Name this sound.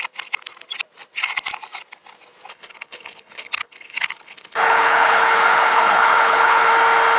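router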